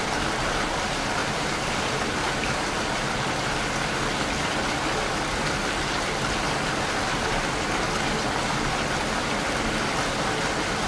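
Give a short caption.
Steady rain falling, an even, unbroken hiss of many drops with no single distinct impacts.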